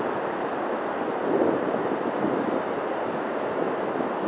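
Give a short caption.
Surf washing and breaking on a sandy beach, a steady rushing noise, with wind buffeting the microphone.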